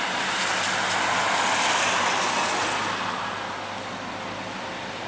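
Road traffic on a wet street: one vehicle's tyre hiss and engine swell up and fade away as it passes, over a steady low engine hum.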